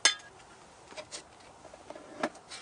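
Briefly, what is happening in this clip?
Scattered clicks, clinks and knocks, a couple dozen spread through the stretch: a small folding wooden-slat shelf with a metal frame is handled and set in place, and camping cookware (pots, a mug, a metal mess tin) is set down on its shelves.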